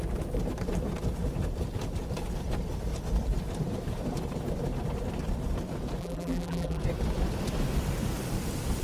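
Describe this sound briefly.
Automatic car wash heard from inside the car: water spray and wash brushes drumming and slapping on the windshield and body over a low rumble.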